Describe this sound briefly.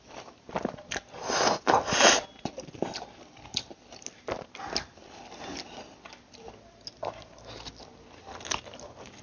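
Close-miked eating sounds: a person biting and chewing mouthfuls of egg noodles and pan-fried boiled egg, with many short wet clicks and smacks.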